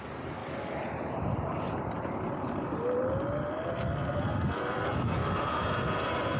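Sur-Ron electric dirt bike's motor whining, rising steadily in pitch as the bike speeds up from about two and a half seconds in, over gusty wind rumble and tyre noise.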